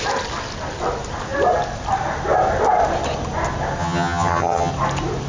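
A dog barking several times, faint and irregular.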